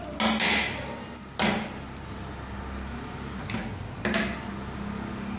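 Four sharp knocks or thumps, each fading quickly: two close together about half a second in, another near the middle of the second second, and a last one a little after four seconds.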